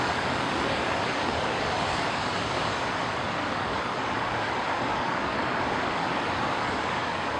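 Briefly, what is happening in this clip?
Steady rush of rain-swollen creek water flowing through a channel.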